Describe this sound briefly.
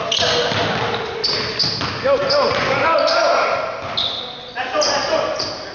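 Indoor pickup basketball: a ball bouncing and thudding on a hardwood court, with players' shouts ringing in the gym.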